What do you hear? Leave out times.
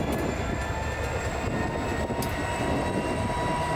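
EMD GP40-2 locomotive's turbocharged 16-cylinder diesel engine working as it pulls through the crossing.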